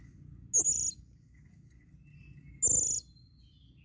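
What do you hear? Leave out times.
Blue-crowned hanging parrot (serindit) giving sharp, high-pitched chirps, singly and in quick runs of two or three.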